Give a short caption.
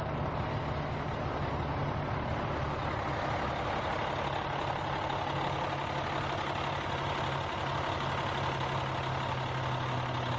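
Cummins ISM 10.8-litre inline-six turbo diesel of a 2008 International TranStar 8600 semi truck idling steadily.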